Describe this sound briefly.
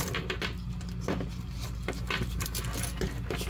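Nitrile-gloved hands handling and flexing leather bag straps and handles with a sticky edge coat: irregular rustles, crackles and sharp clicks.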